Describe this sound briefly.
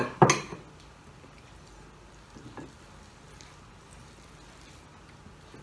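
Tableware clinking and knocking on a plate and table during a meal.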